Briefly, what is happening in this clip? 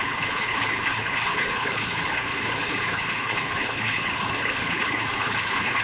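Carlton SP4012 stump grinder's gasoline engine running steadily at working speed while its cutter wheel grinds into a stump.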